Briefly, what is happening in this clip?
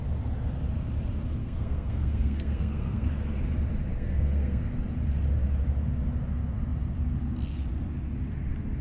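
Steady low outdoor rumble.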